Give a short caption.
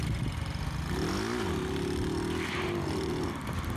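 Small motorcycle engines revving up and falling back again and again as riders pass close by, attempting wheelies.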